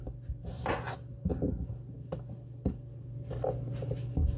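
Kitchen knife trimming the ends off raw potatoes, with a few separate sharp knocks and taps of knife and potato on the countertop, roughly a second apart, over a faint steady hum.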